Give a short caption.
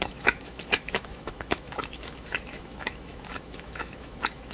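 Close-miked chewing of crunchy cartilage in spicy pork cartilage and chicken feet.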